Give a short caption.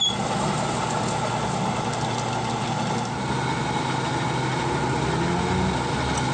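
Metal lathe running with a steady machine hum.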